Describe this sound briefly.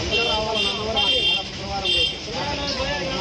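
A crowd of people talking and calling out together in a street, with short high-pitched toots sounding again and again over the voices.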